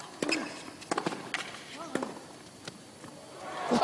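Tennis ball struck by rackets and bouncing on the hard court during a rally: a handful of sharp pops about half a second apart. Near the end, crowd noise begins to swell.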